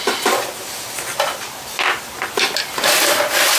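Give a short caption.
Tools and small parts handled on a workbench.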